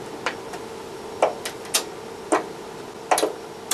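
Onkyo TX-NR5007 receiver's front-panel buttons clicking as they are pressed and held for a factory reset: about seven sharp, faint clicks at uneven spacing, over a faint steady hum.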